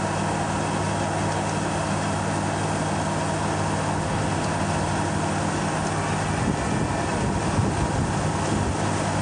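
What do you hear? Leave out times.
ACE ACT 60 tracked combine harvester running steadily with its 62 hp engine, the threshing machinery and unloading auger going as it discharges grain: a constant engine hum over a wide machinery noise.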